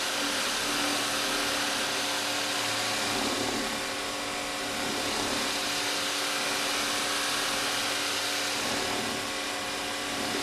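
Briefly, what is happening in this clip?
Kärcher pressure washer running with its chassis-cleaner attachment spraying water jets up at a car's underbody: a steady hiss of spray over the machine's hum.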